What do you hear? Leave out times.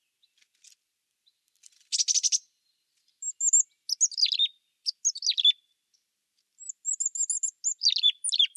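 Chickadee calling.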